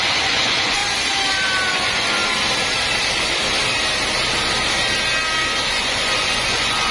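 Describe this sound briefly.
Sawmill band saw running steadily as its blade cuts lengthwise through a teak log.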